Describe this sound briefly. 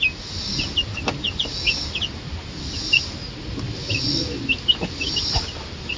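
Two-week-old chicks peeping.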